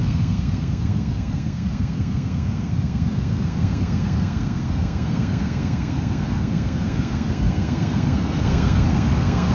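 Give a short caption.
Ocean surf breaking on a sandy beach: a steady rush of water noise that swells as each wave breaks and washes up the shore.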